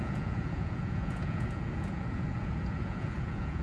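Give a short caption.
Running noise of a JR Central 313 series electric train at speed, heard from inside the driver's cab: a steady rumble of wheels on rail with a faint steady whine over it.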